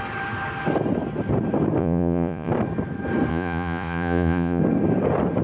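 Wind buffeting the microphone of a phone carried on a moving vehicle, with road rumble underneath. A thin steady whine comes in twice, each time for about a second.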